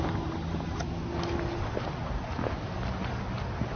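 Footsteps on stone pavers, a few irregular taps and scuffs, over a steady low background rumble.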